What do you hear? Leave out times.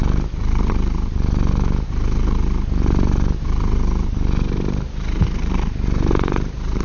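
A domestic cat purring close to the microphone, a low rumble that swells and fades in an even rhythm with each breath in and out.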